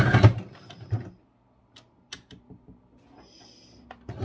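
Brother SQ9130 computerized sewing machine's motor and needle mechanism run in a short loud burst, then stop. A few light clicks and a brief high beep follow, and the machine starts up again near the end.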